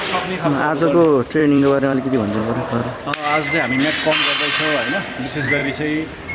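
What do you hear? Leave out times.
A man speaking. The recogniser wrote down no words here, so the speech is likely in a language it did not catch.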